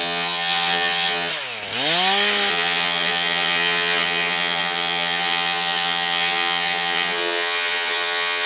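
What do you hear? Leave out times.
Husqvarna professional chainsaw idling.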